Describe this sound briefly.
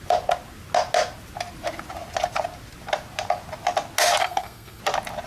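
Hard plastic Ninja blender lid with handle being turned over and handled by hand. It gives off irregular sharp clicks and knocks in clusters.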